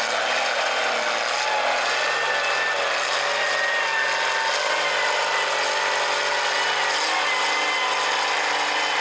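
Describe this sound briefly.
Farmall 460 tractor's six-cylinder engine running hard under load while pulling a weight-transfer sled.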